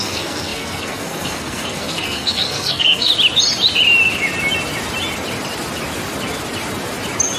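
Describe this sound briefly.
Birds chirping over a steady hiss.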